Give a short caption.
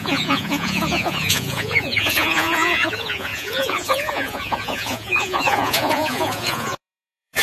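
A large flock of chickens clucking without pause as they feed, with many short clicks among the calls.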